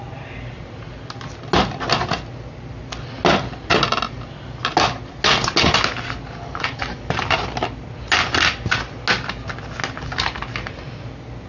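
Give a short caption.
Plastic VHS and DVD cases being handled: sharp clicks, taps and rustling as the cases are picked up, opened and set down, in irregular clusters with short pauses between them.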